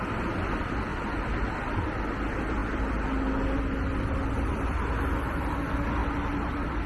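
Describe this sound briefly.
Steady rushing wind on the microphone of a camera riding on a moving bicycle, mixed with the running of car traffic on a busy multi-lane road.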